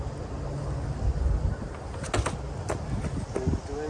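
A plastic SEBO vacuum powerhead thrown down to smash it: one sharp, loud crack a little over two seconds in, then a smaller knock and a few light clatters, over low wind rumble on the microphone.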